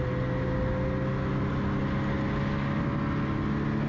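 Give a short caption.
Ski-Doo Renegade 850's two-stroke twin engine running steadily at low trail speed.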